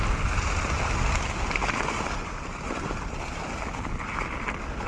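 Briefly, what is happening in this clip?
Mountain bike rolling down a wet, leaf-covered dirt trail over slippery roots, its tyres on damp ground under wind rushing over the helmet camera's microphone.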